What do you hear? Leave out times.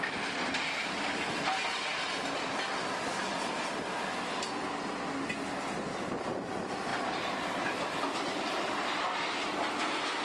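Bonfiglioli Squalo 2000 inclined scrap shear at work, fed by a material handler's grab.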